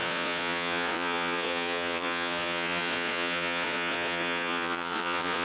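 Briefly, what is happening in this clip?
Handheld hair dryer running steadily, blowing air over the hair during a round-brush blow-dry, with a faint steady whine under the rush of air.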